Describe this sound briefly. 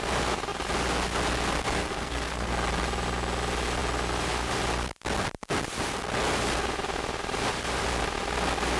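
Loud, steady rushing noise of wind and static on a small RC plane's onboard FPV camera audio, with a faint hum that wavers in pitch underneath.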